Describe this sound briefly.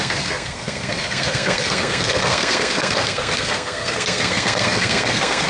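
Small robot's electric drive motors whirring as its omni-directional wheels roll and rattle over a concrete floor, with small clicks.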